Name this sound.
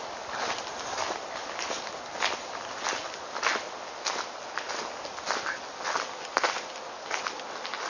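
footsteps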